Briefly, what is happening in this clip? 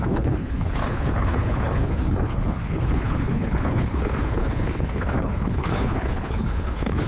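Mountain bike descending a dirt flow trail at speed: wind buffeting the microphone over steady tyre rumble, with many short knocks and rattles from the bike over rough ground.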